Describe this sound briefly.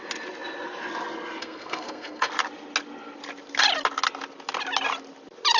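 Small metal desk hardware (bolts and washers) clicking and rattling as it is handled, with plastic bag crinkle.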